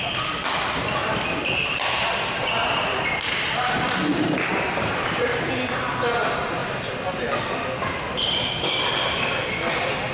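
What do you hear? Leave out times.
Badminton rally.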